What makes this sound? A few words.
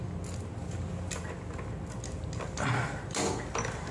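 handling knocks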